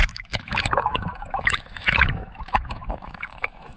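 Water sloshing and gurgling around a diver's action camera at and just under the sea surface, with many irregular clicks and knocks while a crayfish is pushed into a mesh catch bag hanging under a float.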